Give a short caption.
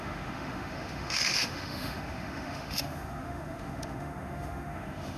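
Steady low rumble of distant harbour noise.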